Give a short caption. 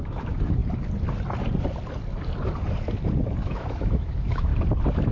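A kayak being paddled through choppy water: the hull and paddle blades splash and slap against the chop while wind buffets the microphone with a steady low rumble.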